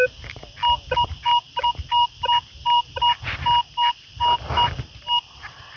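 Minelab Vanquish metal detector giving a rapid string of short, shrill beeps, about three a second, as the coil is swept back and forth over a buried target reading about 19 to 21 on its display. A few beeps carry a lower second tone.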